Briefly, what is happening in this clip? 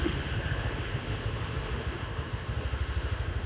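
Small motorbike engine running and revving up and down in long swells as it rides along, with a light noise of air and road over it.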